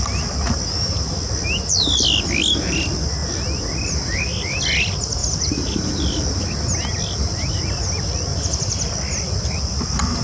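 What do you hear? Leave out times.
A steady, high-pitched drone of insects, with birds calling over it.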